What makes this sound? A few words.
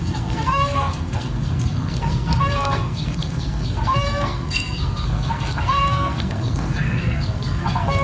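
clucking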